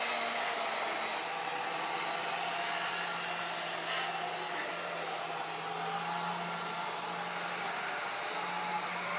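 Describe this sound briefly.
Model railway train running on the track: a steady whirring of its small electric motor and wheels on the rails, the pitch wavering slightly.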